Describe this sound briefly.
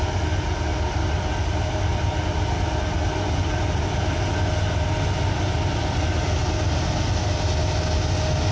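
EMD SD70MAC diesel-electric locomotive approaching in notch 8 (full throttle): a steady, deep engine drone with a turbocharger whine on top, slowly growing louder.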